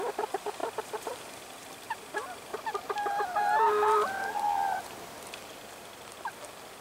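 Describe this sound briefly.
Brown hens clucking in short runs.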